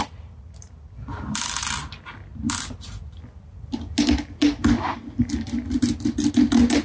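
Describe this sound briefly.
Small screwdriver taking out the screws that hold a laptop's screen: scattered clicks, scrapes and light taps of the tool and screws on the laptop, coming in short bursts with pauses between them.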